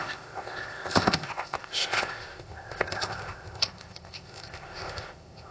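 Plastic wiring-harness connectors and bundled wires rattling and clicking as they are handled and pushed together behind a car dashboard, with a few sharp clicks among the rustle.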